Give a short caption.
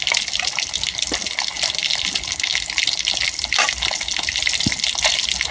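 Fish frying in oil in a wok: a steady sizzle with many small crackles. Light knife taps on a wooden cutting board come through now and then.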